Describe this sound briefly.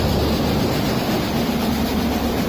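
Peanut sheller (groundnut decorticator) running while shelling pods, a loud steady rushing rattle.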